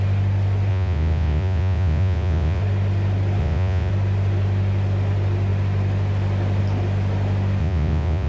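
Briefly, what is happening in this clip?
Narrowboat's diesel engine running steadily as the boat cruises, a constant low drone heard inside a brick canal tunnel.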